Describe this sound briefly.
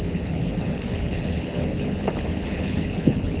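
1998 Sea Ray 330 Sundancer cruiser underway at slow speed: a steady low drone of the engines and the hull moving through the water.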